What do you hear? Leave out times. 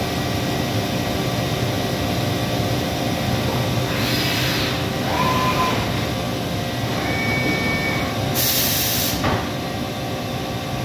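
Okuma Multus U4000 multitasking CNC lathe running, its milling head repositioning with no cutting: a steady machine hum, with four short hisses.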